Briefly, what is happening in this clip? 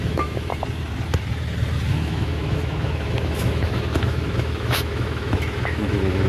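Tractor engine idling steadily, with sharp knocks and clinks as clay bricks are thrown down from the tractor trolley onto the ground.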